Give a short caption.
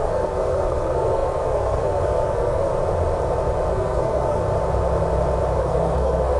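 Steady static hiss from an analog 1.3 GHz FPV video link's audio channel, with a constant thin whine just under 1 kHz and a low hum beneath it.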